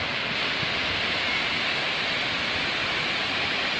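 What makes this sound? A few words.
fountain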